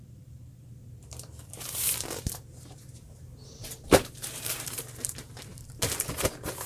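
Plastic-wrapped cross-stitch kit packages rustling and crinkling as they are handled and swapped, with a sharp tap about four seconds in.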